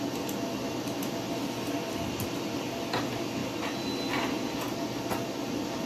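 Old desktop PC running, with a steady fan hum and a few sparse, irregular clicks from its hard drive seeking while the operating system installs devices. The sharpest click comes about two and a half seconds in.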